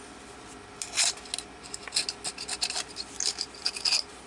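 Memory circuit board scraping and clicking against the rim of a small stainless-steel can as it is worked out by hand: a string of short scrapes and clicks, the loudest about a second in and a busy cluster in the second half.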